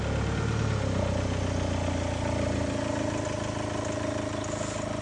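Volkswagen minibus engine running steadily at low revs, pulling in and idling; its deeper rumble eases about two and a half seconds in.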